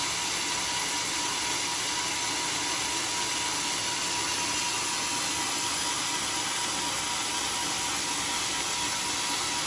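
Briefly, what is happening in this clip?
Band sawmill blade cutting lengthwise through a large teak log, a steady loud saw noise with a constant whine.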